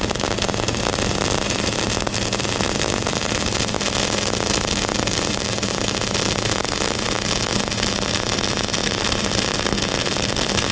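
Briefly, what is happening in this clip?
Flux-cored wire-fed arc welding: the arc crackles steadily without a break, over a steady low hum.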